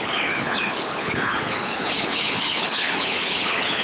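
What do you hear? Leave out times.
Many small birds chirping and calling at once in a dense, continuous chorus.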